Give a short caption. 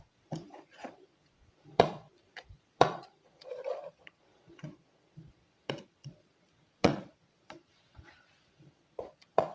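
A metal spoon stirring thick green chutney paste in a bowl: irregular clicks and scrapes as the spoon knocks against the bowl, a dozen or more over the stretch, with soft wet sounds from the paste.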